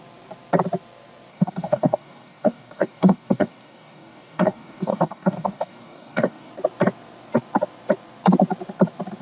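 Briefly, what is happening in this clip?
Computer keyboard typing.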